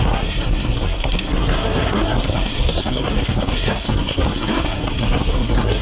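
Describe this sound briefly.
Wind buffeting the microphone of a camera on a moving mountain bike, a loud steady rush with frequent small knocks and rattles from the bike and its tyres on the gravel track.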